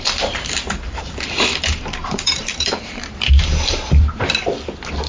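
Hard-boiled egg shell crackling and clicking as it is peeled off by hand, in many small irregular cracks. Two dull thumps come about two-thirds of the way through.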